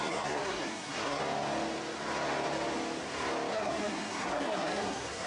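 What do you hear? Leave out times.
PET bottle recycling and washing line machinery running.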